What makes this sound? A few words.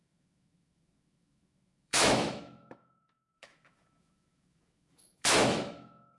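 handgun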